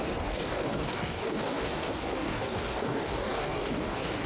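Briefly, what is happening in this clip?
Kayak paddle blades splashing into flat river water stroke by stroke as the boat moves along. Wind buffets the microphone.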